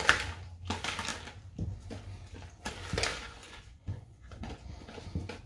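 Wire balloon whisk worked by hand through thick cake batter in a plastic bowl, folding in beaten egg whites, in uneven scraping strokes about one or two a second.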